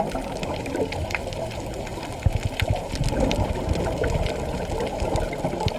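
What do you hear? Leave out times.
Scuba diver's exhaled air bubbling out of a regulator, heard underwater.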